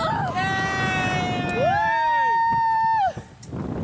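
A person screaming in fright on a canyon swing: two long held screams, the second pitched higher, breaking off suddenly a little after three seconds in, over wind rushing on the microphone.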